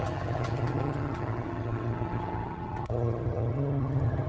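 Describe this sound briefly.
Car engines revving and accelerating through the bends, the pitch climbing as they pull away.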